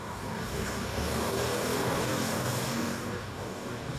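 A road vehicle passing by: its noise swells about a second in and fades away a little after three seconds, over a steady low hum.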